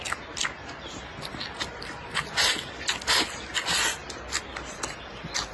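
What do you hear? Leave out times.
A person eating rice from a bowl with chopsticks: wet mouth smacks and chewing clicks throughout.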